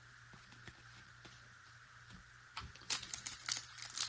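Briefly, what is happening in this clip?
Light clicks and taps of trading cards being sorted by hand.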